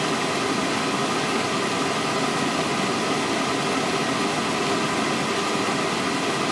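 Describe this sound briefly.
Steady room background noise: a constant hiss with a fan-like mechanical hum made of several steady tones.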